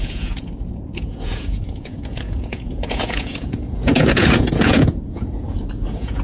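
Fast-food packaging rustling and crinkling in short bursts, loudest about halfway through, with small scattered clicks between.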